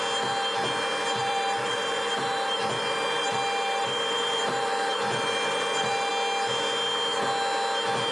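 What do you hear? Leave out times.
High-frequency spindle of a MillStep PA6050 gantry CNC milling machine whining steadily as a 3 mm engraving cutter cuts a stamp. The whine has several held tones over a dense scratchy hiss, with small irregular ticks throughout.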